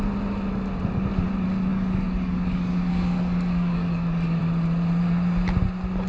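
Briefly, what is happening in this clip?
A supercar's engine, heard from a camera mounted on its bodywork, drones at steady cruising revs, its pitch dipping and climbing gently as the car drives.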